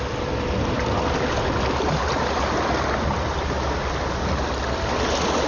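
Small waves washing and lapping steadily against the stone blocks of a jetty, with wind rumbling on the microphone.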